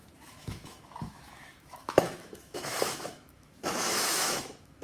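Paper cups being set down on a wooden floor: a few light taps and one sharp tap about two seconds in, then several short bursts of rustling.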